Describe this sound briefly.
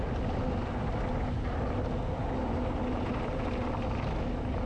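Mountain bike rolling fast down a gravel trail: knobby tyres rumbling over gravel and dirt, with wind buffeting the microphone and a steady hum.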